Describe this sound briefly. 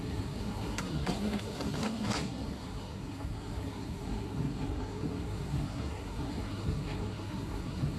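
Bosch Serie 6 front-loading washing machine spinning its drum at speed on a spin-only cycle set to 1400 rpm. The motor and drum make a steady hum.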